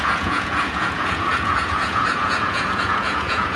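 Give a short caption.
Model railway coaches running past close by, their wheels clicking quickly and rhythmically over the rail joints.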